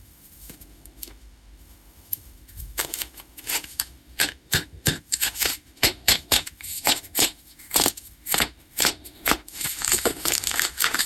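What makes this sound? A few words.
candy wrapper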